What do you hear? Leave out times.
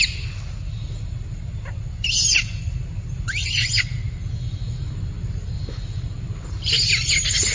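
Macaques squealing and screeching in a dozen or so irregular high-pitched bursts.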